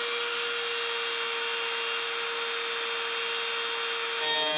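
Flexible-shaft Dremel rotary tool spinning a cutoff wheel at full speed with a steady high whine. About four and a half seconds in, the wheel bites into the rudder's metal nose skin and the sound turns louder and shrill, with ringing tones that start to drop in pitch as the tool comes under load.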